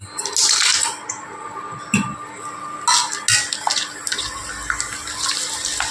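Dried potato chips frying in hot oil in a steel kadai: a steady sizzle with scattered crackles and a few sharp clicks as a wire spider strainer stirs them.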